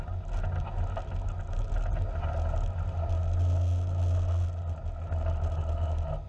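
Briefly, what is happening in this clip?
Side-by-side UTV engine running steadily at low trail speed, a deep drone that rises and falls a little, with frequent knocks and rattles from the vehicle jolting over rough ground.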